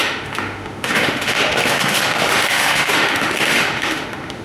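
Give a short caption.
Plastic snack bag crinkling and crackling as it is handled and opened.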